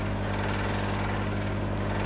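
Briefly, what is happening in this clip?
A steady low hum with faint scattered ticks.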